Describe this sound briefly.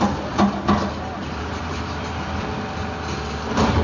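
Doosan hydraulic crawler excavators' diesel engines running steadily.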